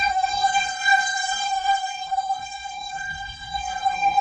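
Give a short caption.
Federal Signal 2001-130 rotating outdoor warning siren sounding a steady tone for a tornado warning, holding one pitch while its loudness slowly swells and fades.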